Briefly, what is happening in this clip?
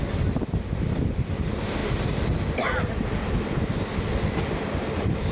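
Passenger train running on curving track, heard from the carriage: a steady rumble and clatter of wheels on rail.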